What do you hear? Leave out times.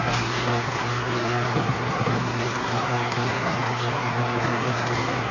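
Motorised wire-stripping machine running with a steady hum and even mechanical noise as a length of 500 MCM copper cable is fed through it.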